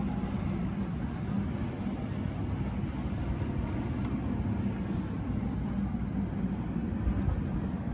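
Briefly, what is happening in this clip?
Steady low hum of a moored lake passenger ship's engine running.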